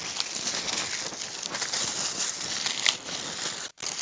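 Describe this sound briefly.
Dry twigs and dead branches crackling and rustling as sticks are gathered by hand for a campfire.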